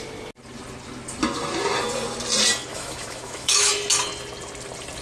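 Steel lid knocking against a metal cooking pot: a few soft knocks, then a sharp clank with a short ring nearly three and a half seconds in and a lighter clink just after.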